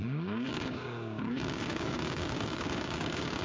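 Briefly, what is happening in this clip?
Modified Nissan Skyline R34's engine revved hard from idle.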